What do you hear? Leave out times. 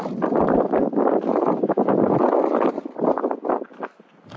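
Footsteps crunching steadily on a rocky gravel-and-dirt trail, with occasional low rumbles on the microphone.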